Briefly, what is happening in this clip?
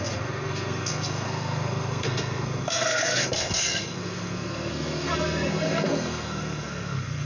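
A motor vehicle engine running steadily, with background voices.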